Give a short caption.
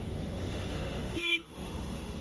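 Steady road traffic noise from a highway.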